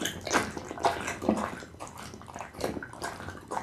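Pit bull chewing a mouthful of raw meat close to the microphone: wet, squelching smacks and clicks of jaws and tongue. They come thick in the first two seconds, then quieter and sparser.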